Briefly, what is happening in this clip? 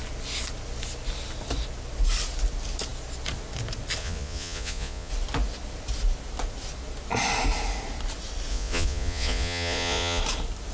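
Football trading cards being handled and slid against one another: scattered light clicks and taps.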